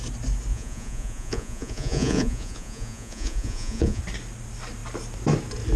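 Pencil scratching marks on a wooden board against a plastic layout square, with two sharp knocks of the square and hand against the wood, one about three and a half seconds in and one near the end.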